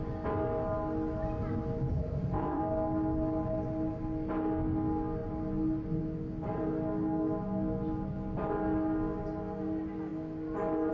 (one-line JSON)
{"title": "Rue de la Capitale, Marseille, France - Marseille - quartier du Roucas-Blanc - Festivité du 15 Août.", "date": "2022-08-14 20:30:00", "description": "Marseille - quartier du Roucas-Blanc\nFestivité du 15 Août.\nLa procession arrive à la bonne mère.\nLe son du bourdon résonne sur la ville pendant que l'orage gronde.\nPrise de son : JF CAVRO\nZoom F3 + Neuman KM 184", "latitude": "43.28", "longitude": "5.37", "altitude": "74", "timezone": "Europe/Paris"}